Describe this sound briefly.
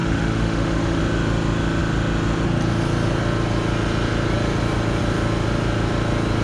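An engine running steadily at constant speed under a hiss of spraying water.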